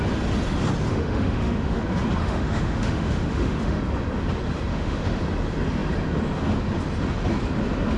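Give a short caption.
Empty bulkhead flatcars of a long CSX freight train rolling past: a steady, loud rumble of steel wheels on rail, with scattered clacks.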